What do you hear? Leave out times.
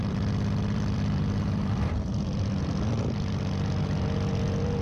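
2005 Chrysler Town and Country minivan's V6 engine running loud, heard from inside the stripped-out cabin.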